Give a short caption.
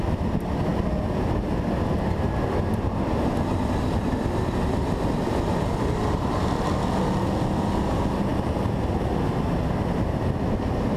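Stock car race engine running hard on an oval track, loud and continuous. Its pitch slowly rises and falls through the laps as the throttle is lifted and reapplied.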